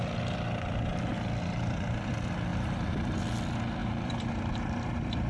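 Steady low drone of a running engine, holding one pitch throughout.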